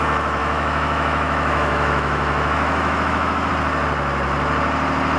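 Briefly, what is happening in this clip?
Cummins ISB 5.9-litre inline-six diesel engine of a Ford F800 truck idling steadily, with slight shifts in pitch now and then.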